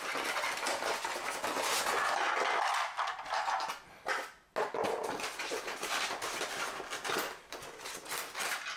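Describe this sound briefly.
Plastic toy train pieces being lifted out of a thin plastic packaging tray: crinkling and clattering of light plastic, with two short breaks.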